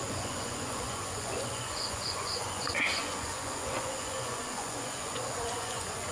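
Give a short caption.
Insects calling: a steady high drone.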